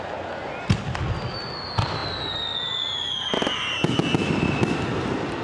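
Fireworks launching and bursting: several sharp bangs a second or so apart, with a long whistle sliding down in pitch through the middle. The sound starts to fade near the end.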